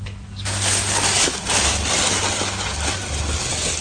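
Paper wrapping crinkling and rustling as a model part is unwrapped by hand, starting about a second in and going on unevenly.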